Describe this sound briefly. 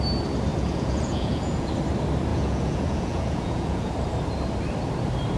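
Steady low outdoor background rumble, with small birds calling faintly over it.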